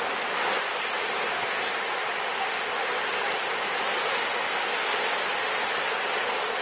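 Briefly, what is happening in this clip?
Steady hiss and wash of small waves breaking onto a sandy beach, blended with the general noise of a crowded beach.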